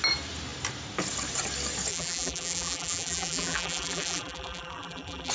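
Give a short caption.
A steel spoon stirring water into thick ragi and pearl millet porridge in a steel pot: wet scraping and mixing, with a few sharp clinks of spoon on metal.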